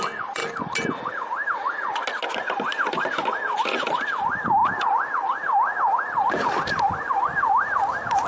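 An emergency vehicle siren in a fast yelp, its pitch sweeping up and down about three times a second without a break.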